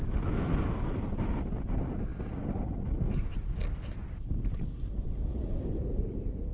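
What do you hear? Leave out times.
Airflow buffeting a camera microphone during a paraglider flight.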